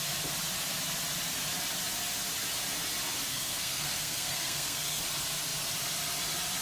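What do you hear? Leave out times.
Steam locomotive venting steam with a loud, steady hiss that barely changes throughout.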